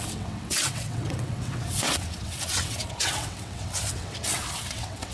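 Steel hand trowel scooping and scraping wet cement mortar, then slapping it down onto the soil: a string of short, sharp scrapes and slaps, the loudest a little over one and a half seconds in.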